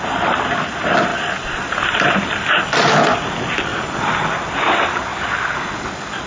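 An elephant's trunk bumping and handling camera gear on the ground: a few sharp knocks and a short rough scrape halfway through, over a steady hiss.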